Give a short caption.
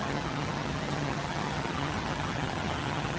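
Steady rush of heavy surf breaking on a reef, with wind rumbling on the microphone.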